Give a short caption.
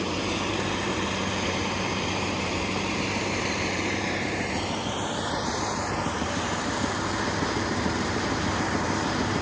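Fiatallis FA 200 tractor's diesel engine running steadily under load while pulling a disc harrow through stubble.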